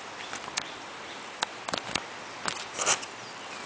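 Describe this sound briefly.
Outdoor ambience: a steady hiss with scattered sharp clicks and ticks, and a few faint short chirps.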